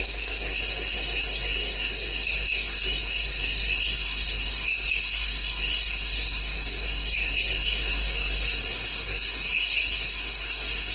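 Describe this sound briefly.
Insects chirping.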